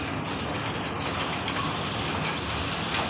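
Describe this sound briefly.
Summer rainstorm: a steady, loud rush of rain and wind, with scattered faint crackles.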